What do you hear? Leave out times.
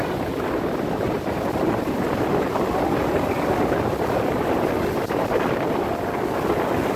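Steady rush of wind over the microphone mixed with the running noise of a motorcycle riding along a paved road.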